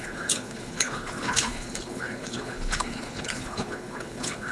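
Close-miked wet chewing and lip smacking on rotisserie chicken meat, with irregular sticky mouth clicks several times a second.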